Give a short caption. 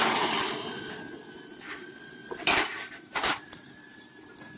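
Brick paving machine at work: concrete pavers clack and knock against each other in irregular sharp strikes over a steady machine hum.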